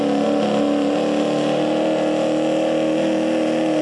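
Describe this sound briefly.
Turbocharged diesel pickup engines at full throttle pulling a truck-pull sled.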